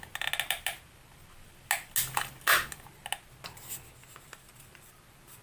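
A series of small sharp clicks and taps of hard objects being handled on a workbench, bunched in the first half and trailing off to near quiet.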